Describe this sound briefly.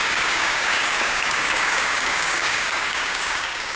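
Audience applauding steadily.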